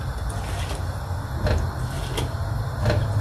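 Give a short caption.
Kitchen handling noises: scattered light clicks and knocks over a steady low hum.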